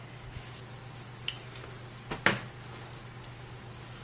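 Hands handling a white dust bag and care cards: a few small clicks and rustles, the sharpest about two and a half seconds in, over a steady low hum.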